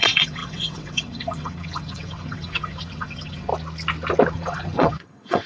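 Cut brick slabs being handled and stacked: a few sharp clay-on-clay knocks, one near the start and one about five seconds in, with small scattered ticks between, over a low steady hum that cuts off suddenly just after five seconds.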